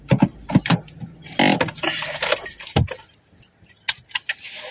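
Car keys jangling at the ignition, with several sharp clicks and a short rustle about one and a half seconds in.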